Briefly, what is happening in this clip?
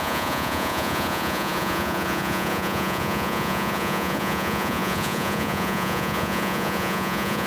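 Heavy equipment's diesel engine running steadily.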